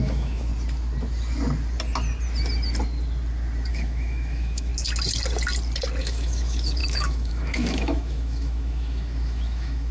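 Water trickling and dripping into a copper tank half full of water, the drips landing irregularly on the surface.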